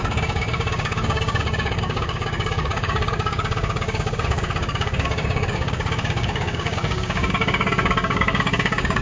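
Fishing boat's engine running steadily with a fast, rattling knock, a little louder near the end.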